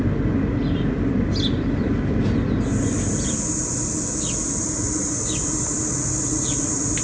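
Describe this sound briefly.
Small birds chirping in short, repeated downward chirps.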